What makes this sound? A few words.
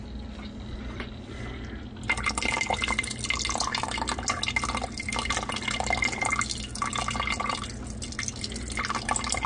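liquid pouring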